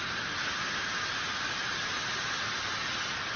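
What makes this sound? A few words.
train horn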